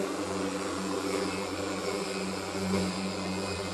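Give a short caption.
A machine running with a steady low hum and a hiss over it.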